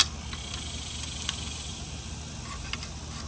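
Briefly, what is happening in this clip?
Scattered sharp metal clicks and taps, about half a dozen, as the half of an aluminium two-piece drop-in quad-rail handguard is worked into place on an AR-15 against the tight handguard spring, by hand without the installation tool.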